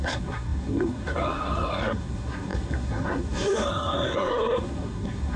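A domestic cat meowing twice, each call drawn out for about a second, the second one sliding up at its start and dropping slightly at the end. A short rising chirp comes just before the first meow.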